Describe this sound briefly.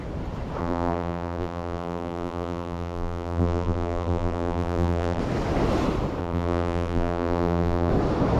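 Ocean surf washing over a rock ledge, rising and falling in swells, with wind buffeting the microphone.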